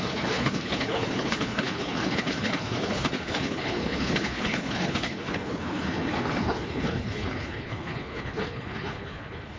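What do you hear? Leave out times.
Freight train wagons rolling past close by: a steady rumble of steel wheels on rail with a clickety-clack over the rail joints.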